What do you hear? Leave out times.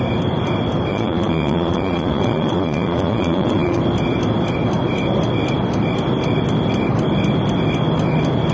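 Night-time crickets chirping faintly.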